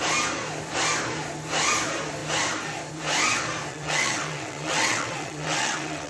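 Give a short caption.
Airbus A320 trimmable horizontal stabilizer actuator running under manual trim from the cockpit, its ballscrew and gearbox turning.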